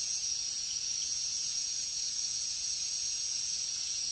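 Steady chorus of insects: a continuous high-pitched chirring with a pulsing layer above it.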